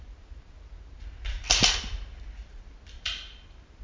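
Airsoft gun shots: a few short, sharp cracks, the loudest a little under two seconds in and a weaker one a little after three seconds.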